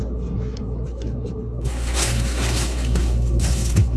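Sheet of parchment paper crinkling and rustling as it is handled and pressed down over rolled pie dough, starting about two seconds in, with a couple of light knocks near the end.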